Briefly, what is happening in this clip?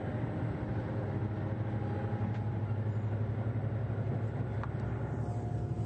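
Cabin noise of a JR Shikoku 2700-series diesel express train under way: a steady low engine drone with running noise, and faint higher tones coming and going.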